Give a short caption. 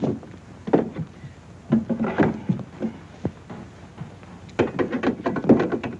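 Irregular light thunks and knocks of books and objects being shifted on a wooden mantelpiece shelf.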